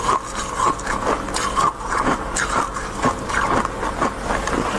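Freezer frost crunching between the teeth while being chewed, about two crunches a second.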